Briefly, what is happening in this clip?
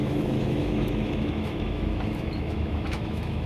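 A steady low hum like a distant motor running, with scattered light clicks and knocks of rope and deck hardware being handled on a sailboat's bow.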